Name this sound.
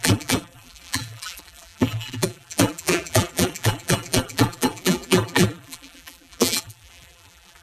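knife chopping wood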